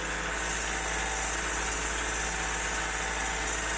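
Kioti CK3510SE compact tractor's diesel engine running steadily and loud, heard through the open cab door while the tractor creeps along at 1 to 2 miles an hour.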